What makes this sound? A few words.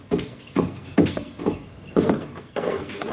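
mortar hoe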